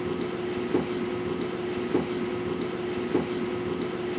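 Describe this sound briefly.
A dog licking its paw over and over, a wet lapping under a steady low hum.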